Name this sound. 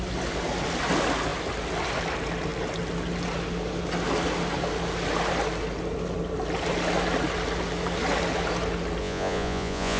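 ocean waves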